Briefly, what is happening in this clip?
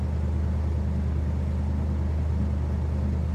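Hovercraft engine and fan running at a steady speed, a constant low hum with no change in pitch or loudness.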